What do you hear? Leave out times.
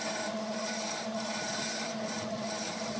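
A BURT wood lathe running with a steady motor hum while a hand-held turning chisel cuts into a spinning wood blank, making a continuous uneven scraping of the tool shaving the wood.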